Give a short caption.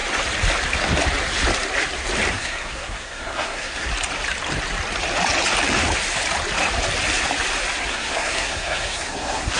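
Wind buffeting the microphone, with choppy seawater rushing and splashing against the hull of a Hobie Tandem Island sailing kayak under way.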